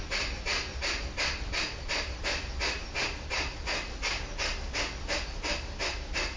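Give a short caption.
Kapalabhati breathing.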